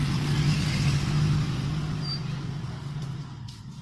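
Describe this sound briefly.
A motor vehicle passing by.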